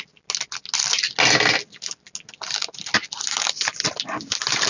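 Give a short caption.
A foil pack of Panini Totally Certified basketball cards being torn open and its cards handled: irregular crinkling and rustling of the wrapper and cards.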